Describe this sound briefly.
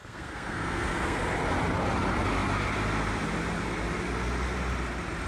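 Outdoor road traffic noise.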